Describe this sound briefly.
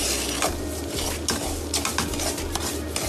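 Plastic spoon-spatula stirring and scraping thick semolina halwa in a nonstick pan: irregular scrapes and knocks against the pan throughout, over a light sizzle from the butter-cooked semolina.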